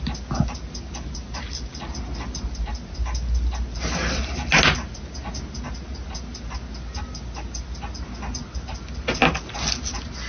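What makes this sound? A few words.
watch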